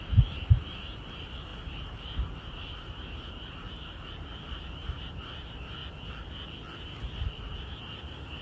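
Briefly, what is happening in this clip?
Steady night chorus of calling frogs, a continuous high trilling. A few dull low thumps break in now and then.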